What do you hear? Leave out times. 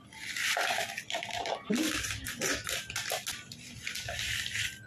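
Foil spice sachets crinkling and crackling as they are handled and snipped open with kitchen scissors: a run of short, sharp crackles and snips.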